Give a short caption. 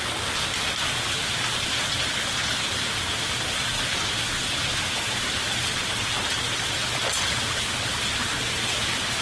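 Steady rush of a small waterfall pouring into a pool, with a few sharp splashes as gharials snap at fish in the water.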